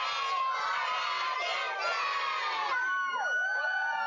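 A class of young children shouting a greeting together at the top of their voices, a long group shout that breaks into scattered cheers and whoops about three seconds in.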